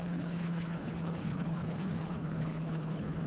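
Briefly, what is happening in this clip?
Motorcycle engine heard on board while riding, over a steady rush of wind.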